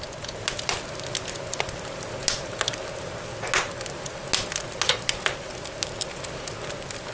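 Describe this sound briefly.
Wood logs burning in a fireplace, crackling with irregular sharp pops and snaps. The pops come in clusters with quieter gaps between them.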